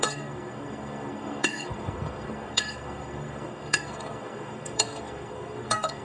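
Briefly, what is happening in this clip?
Metal spoon clinking and scraping against a ceramic plate while scooping rice, in irregular sharp taps.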